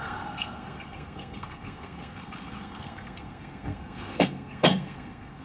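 Whiskey poured from a bottle into a glass over ice, dripping and trickling. Near the end come two sharp knocks about half a second apart as the glass bottle is set down on a wooden table.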